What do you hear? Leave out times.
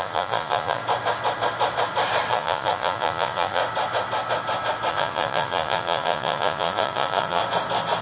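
HO-scale model trains running on a layout.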